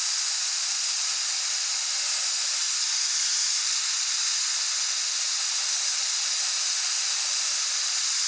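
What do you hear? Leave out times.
Milwaukee portable band saw (Portaband) cutting aluminum, the blade running steadily through the metal with a loud high-pitched hiss and a thin whistling tone.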